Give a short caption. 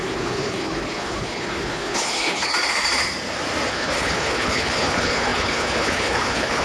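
Volvo D13M 455 hp inline-six turbodiesel, out of the truck on a test stand, running steadily at a constant speed. A short crackle and momentary dip in the sound come late on.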